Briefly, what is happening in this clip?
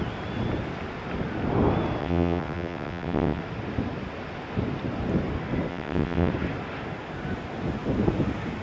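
Wind buffeting the microphone in irregular gusts over a steady wash of breaking surf.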